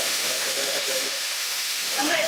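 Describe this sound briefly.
Fresh punarnava (thazhuthama) leaves sizzling steadily as they are dropped by handfuls into hot oil in a kadai and stirred with a ladle.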